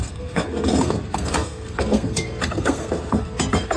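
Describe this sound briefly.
Stainless steel cat food bowls being handled and set down: a string of sharp metallic clinks and knocks, some with a short ring.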